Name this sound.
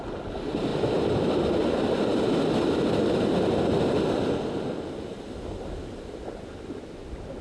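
waves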